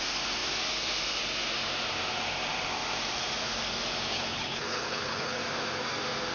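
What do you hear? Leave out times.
DeWalt cordless jigsaw running and cutting through plywood.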